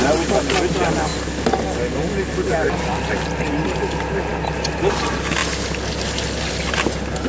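Several people talking indistinctly in the background while they work, with water sloshing in buckets and a couple of sharp knocks, one at the start and one about one and a half seconds in.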